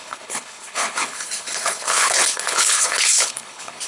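Plastic snack bag crinkling and rustling in irregular bursts as it is handled, busiest in the middle.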